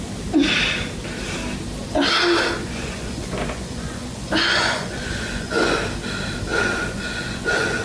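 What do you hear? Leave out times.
A woman breathing hard and gasping from exertion, out of breath.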